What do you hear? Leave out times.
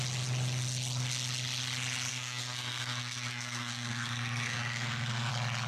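Supermarine Spitfire Mk XIX's Rolls-Royce Griffon V12 engine and propeller at takeoff power as the fighter makes its takeoff run and lifts off, a loud, steady, deep drone.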